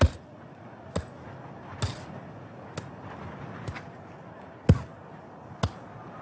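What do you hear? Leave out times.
Spade digging into earth.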